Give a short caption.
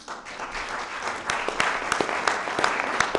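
Live theatre audience applauding.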